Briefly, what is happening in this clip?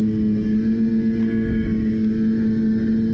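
Race snowmobile's engine running hard and steady as the sled travels across snow.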